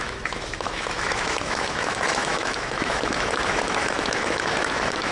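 Audience applauding, with many hands clapping at once. The applause starts abruptly, grows louder over the first couple of seconds, then holds steady.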